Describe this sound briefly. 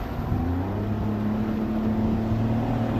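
Outboard motor of a fishing panga running under power through breaking surf.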